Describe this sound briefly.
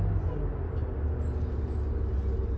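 Diesel engine of a 2007 New Flyer D40LF city bus, heard from inside the passenger cabin.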